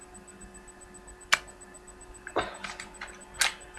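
Three clicks from the plastic parts of an M945 airsoft pistol being handled while its spring and slide are refitted: a sharp one a little before halfway, then two softer ones about a second apart.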